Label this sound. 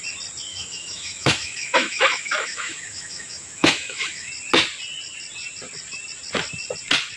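chopping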